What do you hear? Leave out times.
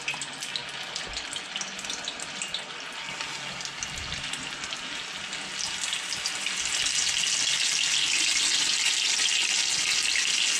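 Flour-dredged burbot chunks deep-frying in oil in a cast iron skillet: a steady sizzle with scattered crackles.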